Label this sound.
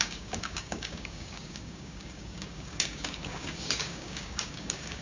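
dog claws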